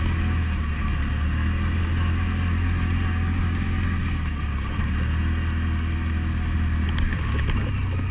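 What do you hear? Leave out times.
ATV engine running as the quad is ridden over a rough trail, its pitch rising and falling with the throttle.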